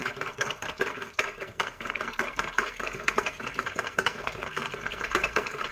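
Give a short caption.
Stick blender running in raw soap batter in a plastic pitcher.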